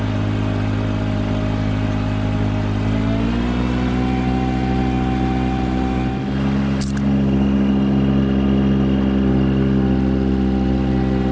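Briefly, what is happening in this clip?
Ventrac 4500Z compact tractor engine running steadily as the machine is driven.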